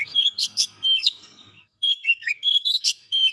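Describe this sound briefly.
Oriental magpie-robin (kacer) singing.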